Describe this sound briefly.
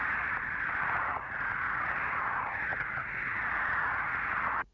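Loud radio static.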